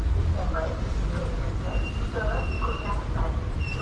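Steady low rumble in a passenger train coach, with people talking in the background. A thin steady high tone comes in about halfway through.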